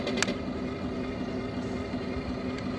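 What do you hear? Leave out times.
Heng Long RC M1A2 Abrams model tank running over loose dirt: a steady hum from its drive motors and gearboxes.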